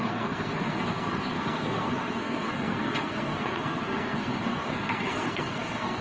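Battered fish pakoras deep-frying in hot oil in a large karahi: a steady sizzle and bubbling, with a couple of faint clicks partway through.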